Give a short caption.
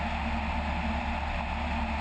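Light aircraft's piston engine and propeller running with a steady drone in flight.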